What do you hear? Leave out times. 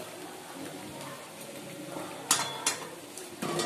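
Steel spatula scraping and clinking against a steel frying pan in short separate strokes as pakoras are turned in hot oil, with the oil sizzling faintly underneath.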